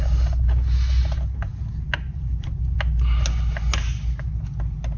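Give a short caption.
Needle-nose pliers working a spring hose clamp off a rubber PCV hose: scattered small metal clicks and ticks with a few short scraping rustles, over a steady low hum.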